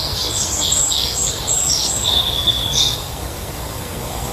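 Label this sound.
bird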